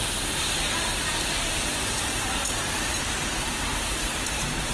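Mackerel fillet sizzling on a wire mesh over a charcoal grill, with a few sharp crackles in the second half, over a steady low rumble.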